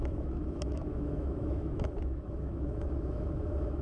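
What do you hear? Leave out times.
Steady low rumble of road and wind noise from a camera riding on a moving vehicle, with scattered light knocks.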